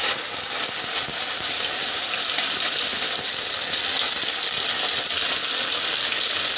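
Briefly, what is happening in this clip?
A steel spoon clinks and scrapes now and then against a kadhai of heating ghee.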